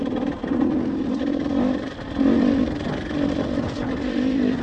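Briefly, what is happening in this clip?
Two-stroke enduro dirt bike engine, a KTM 300, pulling up a steep rocky trail under load.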